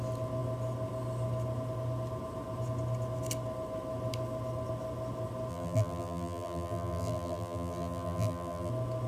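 Steady low electrical hum with a thin steady whine above it, and a handful of faint light clicks as the stainless steel Leatherman Blast multi-tool's implements are handled.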